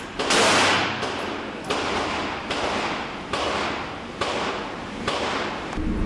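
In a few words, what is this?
gunshot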